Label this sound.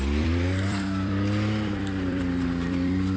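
engine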